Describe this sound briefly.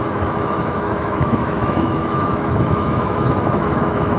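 Sur-Ron electric dirt bike being ridden off-road.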